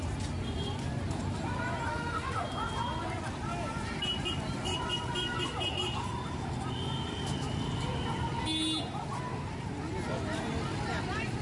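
Street traffic with the chatter of a walking crowd, and vehicle horns tooting a few times around the middle, the last a short blast about eight and a half seconds in.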